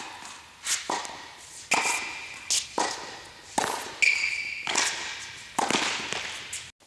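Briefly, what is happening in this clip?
Tennis rally on an indoor hard court.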